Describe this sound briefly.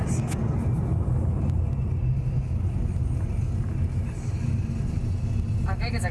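Steady low rumble of road and engine noise inside a moving Peugeot car's cabin as it drives along a country road.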